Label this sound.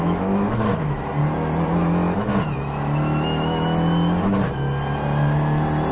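race car engine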